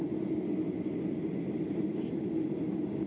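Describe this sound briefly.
Steady cabin noise of a Boeing 737-800 in its climb after takeoff: the twin CFM56-7B jet engines running and air rushing past the fuselage, heard from a window seat inside the cabin, with a faint steady high whine.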